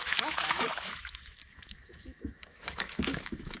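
A hooked crappie thrashing and splashing at the water's surface beside the boat as it is reeled in, with a loud burst of splashing in the first second and smaller scattered splashes about three seconds in.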